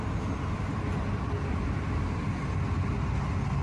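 A steady low rumble of outdoor background noise, with no single sound standing out.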